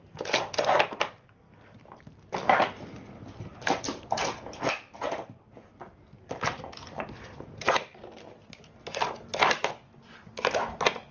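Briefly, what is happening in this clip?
Dog working a wooden treat puzzle, pawing and nosing at its sliding covers.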